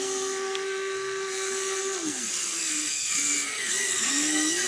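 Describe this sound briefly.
Electric motors of an RC excavator whining as the boom, arm and bucket move, the pitch stepping up and down with each movement.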